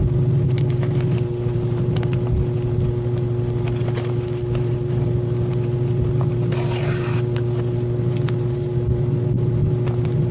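Steady low background hum, with a woven plastic sack rustling now and then as it is handled and hand-stitched, including one louder rustle about halfway through and a few light ticks near the end.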